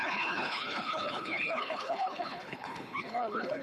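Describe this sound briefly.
A crowd of onlookers, many of them children, shouting and cheering.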